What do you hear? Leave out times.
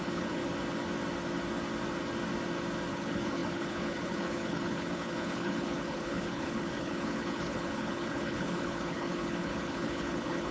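Desktop laser cutting machine running with a steady hum: several steady tones over an even hiss, unchanging throughout.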